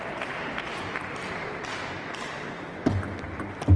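Crowd applause dying away, then a table tennis ball being played: a sharp knock about three seconds in and a louder one near the end, as the ball is struck and bounces on the table.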